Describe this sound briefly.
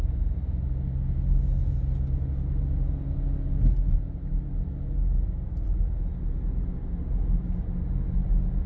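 Low, steady rumble of engine and road noise inside a moving car's cabin.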